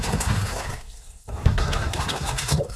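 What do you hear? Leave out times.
Water splashing and sloshing in a reptile tank, with irregular bumps and a low rumble.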